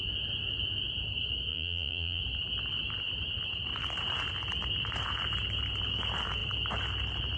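Night chorus of insects: a steady, high-pitched drone, with frogs calling faintly through the middle.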